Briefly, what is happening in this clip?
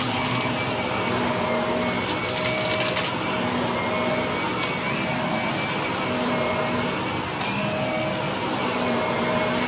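Shark upright vacuum running with its brushroll on thick carpet: a steady motor with a high whine.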